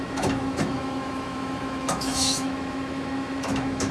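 Mori Seiki ZL-35 CNC lathe under power: a steady machine hum with several sharp clicks and two short hissing bursts, about two seconds in and near the end.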